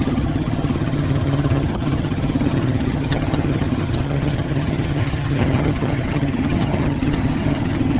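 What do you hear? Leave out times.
Husqvarna 450 dirt bike's single-cylinder four-stroke engine running continuously while ridden along rocky singletrack, its note rising and falling with the throttle.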